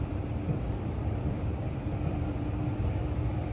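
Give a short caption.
Escalator running.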